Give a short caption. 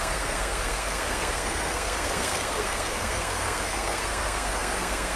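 Flowing stream water, a steady even rush.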